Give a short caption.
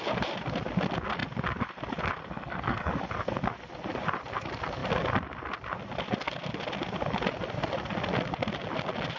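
Wind buffeting the microphone of a bicycle-mounted camera moving at about 20 mph: a loud, gusting rush that rises and falls without a break.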